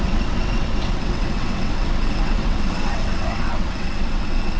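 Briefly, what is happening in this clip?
Cabin sound of a 2004 Gillig Advantage transit bus under way: engine and drivetrain running steadily.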